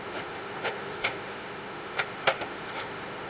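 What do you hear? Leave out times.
Cordless drill boring holes through an aluminium bracket.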